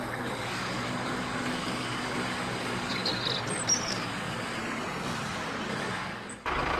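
Steady mechanical running sound with a low hum as a toy tracked drilling vehicle crawls over sand, with a few faint bird chirps. About six and a half seconds in it gives way to a deeper rumble.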